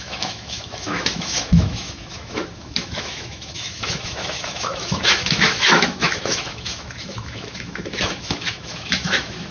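A mini pig tugging and tearing at a hanging paper piñata with its snout and mouth: paper rustling, crackling and ripping in irregular bursts, mixed with the pig's own noises. There is a sharp knock about one and a half seconds in, and the busiest tearing comes a little past the middle.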